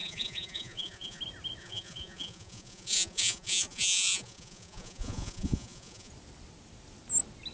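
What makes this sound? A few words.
songbird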